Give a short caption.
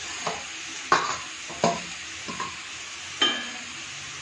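A metal spoon scraping and knocking grated carrot off a metal plate into an iron kadhai.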